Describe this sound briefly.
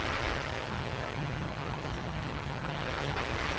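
Surf breaking on a beach.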